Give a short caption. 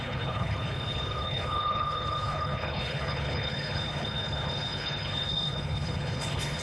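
Loaded double-stack intermodal well cars rolling slowly past with a steady low rumble.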